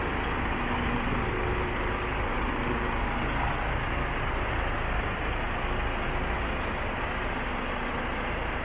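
Steady low rumble of a heavy diesel engine idling, the DAF XF105's Paccar MX engine, with no revving or change in pitch.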